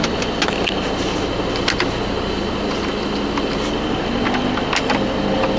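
A few sharp clicks from the car's climate-control and heated-seat knobs being pressed and turned: two quick pairs about one and two seconds in, then a single click near the five-second mark, over a faint steady cabin hum.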